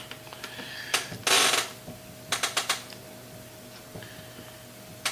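A hex key and screws clicking and rattling in a few short bursts as bolts are tightened on a gaming chair, with a quick run of clicks near the end, over a faint steady hum.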